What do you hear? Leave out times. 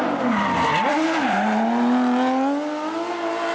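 Porsche 911 GT3 rally cars' naturally aspirated flat-six engines at full throttle.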